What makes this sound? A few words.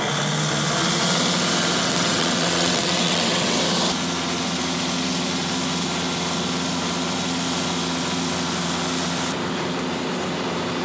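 tractor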